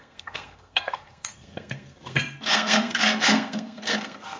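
A few light knocks, then a long stretch of rough scraping and rubbing from about two and a half seconds in: a heavy fabric snake stuffed with sand and rocks being pulled over a concrete floor.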